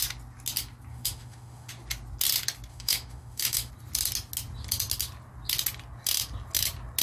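Click-type torque wrench ratcheting, its pawl clicking in short irregular runs as the handle is worked back and forth, tightening a connecting-rod cap on a MerCruiser 3.0 L crankshaft on the first torque pass of 20 ft-lb.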